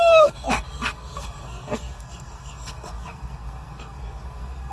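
Dog giving one loud, high whining yelp about half a second long right at the start, its pitch sagging at the end. A few sharp clicks follow, over a low steady hum.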